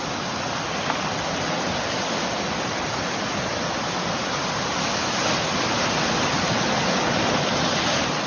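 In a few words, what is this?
ocean waves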